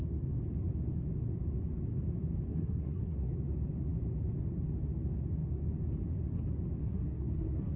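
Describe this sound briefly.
Cabin noise of an Airbus A350-1000 taxiing: a steady low rumble from its Rolls-Royce Trent XWB engines at taxi thrust, unchanging throughout.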